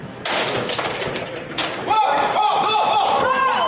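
A sudden loud clash as two longsword fencers meet, with a second of scuffling noise and a sharp knock just under two seconds in. Loud excited shouts from several people follow.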